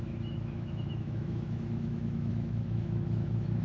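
A steady engine hum that grows slowly louder, with a few faint high chirps in the first second.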